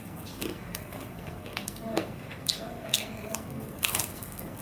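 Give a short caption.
Close-up eating sounds of a person eating chicken bhuna khichuri with the fingers.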